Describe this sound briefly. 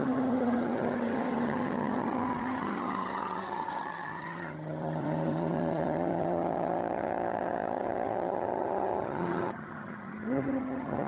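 Several sports cars driven hard past a trackside microphone, one clip after another. Their engines rev up through the gears with a climbing pitch, drop at each shift or lift, and climb again, with abrupt changes where the clips are cut together.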